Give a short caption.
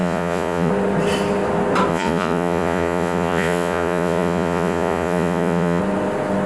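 Cooked rice scooped with a plastic bowl and tipped into a large cooking pot, the bowl knocking and clattering against the pot now and then, about half a dozen times. Under it runs a steady machine hum.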